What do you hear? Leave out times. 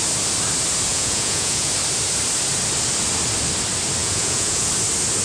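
Torrent of muddy floodwater rushing and churning: a loud, continuous, even roar with a strong high hiss and no breaks.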